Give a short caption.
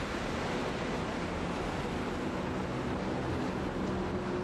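EMD diesel-electric locomotive engines running, their engine note shifting up and down as a locomotive moves through the yard.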